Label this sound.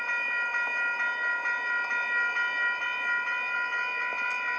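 crossing bell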